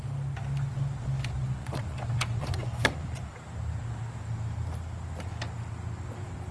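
Scattered light clicks and clinks of tie-down strap hooks being fastened to a toy trailer, over a steady low rumble.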